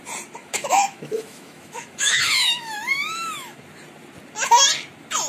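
Baby laughing in short bursts, with a longer high squeal about two seconds in whose pitch dips and rises.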